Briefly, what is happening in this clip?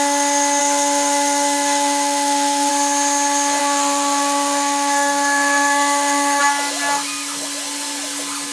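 DIY CNC machine spindle running with a steady whine while a small cutter machines an aluminium plate.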